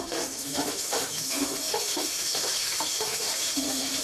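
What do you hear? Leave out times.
Cashews and whole spices sizzling steadily in hot oil and ghee.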